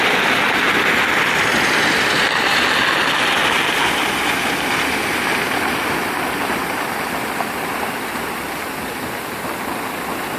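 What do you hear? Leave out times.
Cars driving past on a dirt track.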